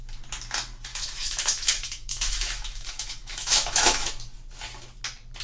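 Foil Yu-Gi-Oh! booster-pack wrapper crinkling and tearing open by hand, a dense crackle that is loudest about three and a half seconds in.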